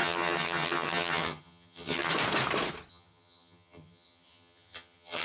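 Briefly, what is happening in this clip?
Wooden toolbox lid with hand saws held in its saw till, swung shut and opened again.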